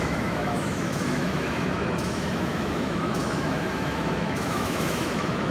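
Steady background din of a busy hall: indistinct voices over an even hum of machinery and ventilation.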